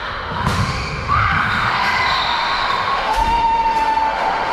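Spectators cheering in a gym, with long drawn-out shouts that echo in the hall, and a sharp impact, a ball or a foot on the court, about two-thirds of a second in.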